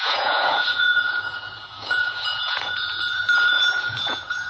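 Livestock bells ringing steadily, several overlapping held tones with a few sharp clangs, over wind buffeting the phone's microphone.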